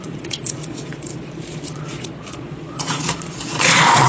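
Spoon scraping inside a stone mortar, scooping out the damp rice, coconut and jaggery mix, with a few light clicks and then a loud scrape near the end.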